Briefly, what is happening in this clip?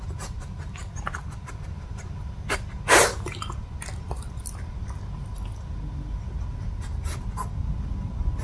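A small dog chewing and licking at a treat: faint, scattered mouth clicks.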